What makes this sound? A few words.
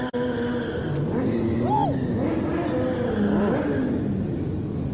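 motorcycle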